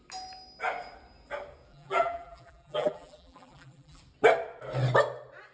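An electric doorbell sounds briefly, then a pet dog barks about six times in separate barks, the loudest near the end.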